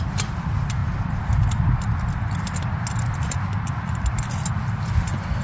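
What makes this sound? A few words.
clicks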